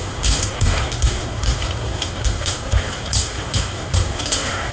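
Paint brayer rolled quickly back and forth over acrylic paint on a gel printing plate, spreading it out. Each stroke gives a sharp click or tap, about two to three a second.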